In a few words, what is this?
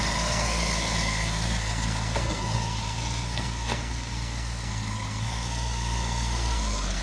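tractor engine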